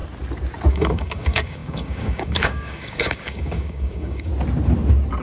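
Metallic clicks and snaps from a side-by-side double-barrel shotgun's break action being handled and opened. The sharpest click, about two and a half seconds in, has a brief metallic ring. A low rumble runs underneath.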